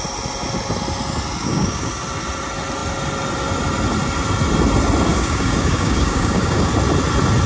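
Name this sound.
truck motor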